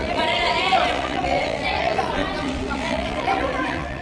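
Several people talking over one another: the chatter of onlookers at a sparring bout.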